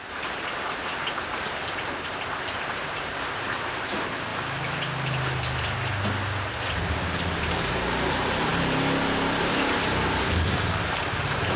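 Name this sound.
rain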